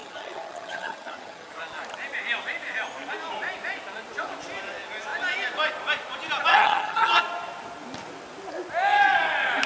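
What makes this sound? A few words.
voice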